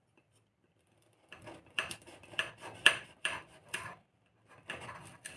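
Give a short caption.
A table knife sawing through crisp baked batter cups filled with cream, in quick crunchy strokes with the blade scraping a ceramic plate.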